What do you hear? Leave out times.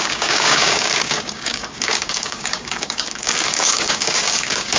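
Crinkling and rustling in irregular bursts, like packaging being crumpled and handled.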